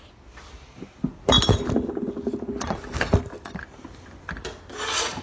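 Kitchenware clinking and knocking at a slow cooker as diced onion is tipped in: one ringing clink about one and a half seconds in, a sharp knock about two seconds later, then a short scraping rustle and another sharp knock near the end.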